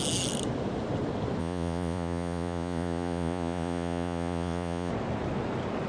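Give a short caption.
Mountain stream water rushing steadily over rocks.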